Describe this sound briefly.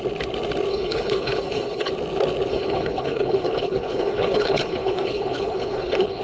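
Giant Trance X0 full-suspension mountain bike rolling fast down a dirt singletrack, heard from a camera mounted on the bike: a steady hum from the tyres and drivetrain.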